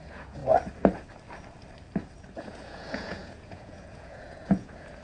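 Hand mixing sugar into stiff beignet dough in a basin: a few soft, irregular slaps and knocks.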